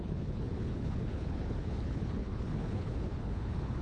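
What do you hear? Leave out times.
Steady wind noise buffeting the microphone over the low rumble of a vehicle on the move.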